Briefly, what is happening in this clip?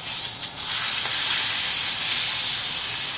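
Rib eye steak sizzling in a smoking-hot pan of butter and olive oil while being turned with metal tongs.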